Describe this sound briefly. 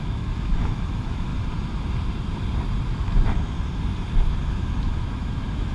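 Steady rushing of a waterfall and whitewater rapids, with wind buffeting the microphone as a low rumble.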